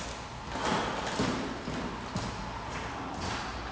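Soft knocks on a hardwood racquetball court floor, about one a second: a racquetball being bounced before the serve, mixed with players' footsteps.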